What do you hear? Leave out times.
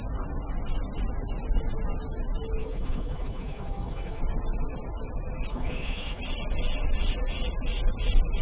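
Chorus of cicadas buzzing in a steady, high, rasping drone.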